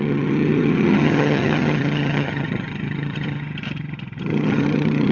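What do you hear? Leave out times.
Keeway 150 cc quad (ATV) engine being ridden off-road, its pitch rising and falling as the throttle is opened and eased off in several bursts of revving.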